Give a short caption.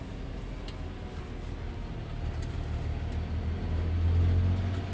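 Volvo 8900LE city bus under way, heard from inside the passenger cabin.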